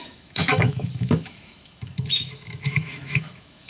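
End-cutting pliers gripping and snipping the thin steel staple legs sticking up from a pallet slat: sharp clicks, the loudest in the first second and a half, then lighter clicks and scrapes of the jaws on the metal and wood.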